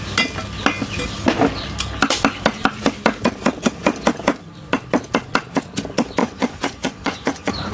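Cleaver chopping garlic on a round wooden chopping block. A few single blows come first, the first with a short metallic ring from the blade. Then quick, even mincing follows at about six strokes a second, with a brief pause about halfway, and stops near the end.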